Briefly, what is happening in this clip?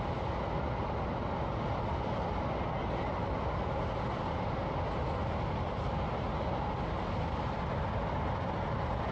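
Sotetsu 20000 series electric train running at a steady speed through a tunnel, heard from the driver's cab: a constant rumble of wheels and running gear on the rails.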